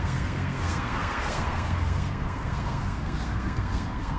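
Running footsteps on paving stones, about three a second, over a steady low rumble of road traffic.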